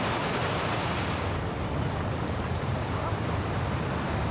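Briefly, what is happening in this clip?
Small waves breaking and washing up a sandy beach: a steady surf hiss that swells and ebbs.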